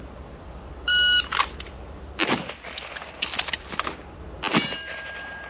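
A shot timer beeps once, briefly, about a second in. A string of handgun shots follows over the next few seconds, the loudest about 2.3 and 4.5 seconds in, and a steel target rings after the last shot, fading over about two seconds.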